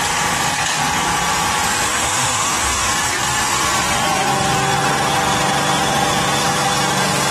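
Photocopier running: a steady mechanical whirring hum with a faint whine, two light clicks about one and three and a half seconds in, and a deeper hum joining about four and a half seconds in.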